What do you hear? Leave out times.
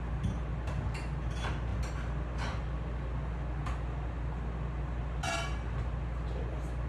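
Kitchenware being handled: scattered light clicks and knocks.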